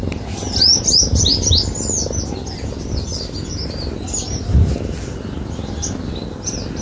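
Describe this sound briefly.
Small birds chirping in quick runs of short notes, over a continuous low rough rumble typical of a kitten purring while being stroked.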